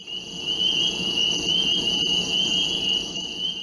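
Insect chorus: a steady, high-pitched, warbling trill that fades in at the start and swells and eases every half second or so.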